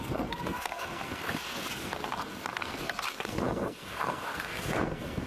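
Ice hockey skate blades scraping and carving on the ice, mixed with sharp clicks of sticks and puck, heard up close from a camera worn by a skating player.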